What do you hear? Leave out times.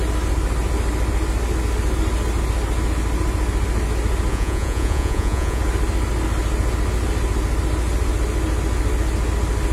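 Fire truck's engine running steadily with a constant low rumble and a faint steady whining tone.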